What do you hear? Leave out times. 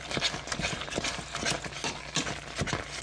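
Metal spoon stirring thick quince jam in a stainless steel pot, clacking and scraping against the pot's sides and bottom.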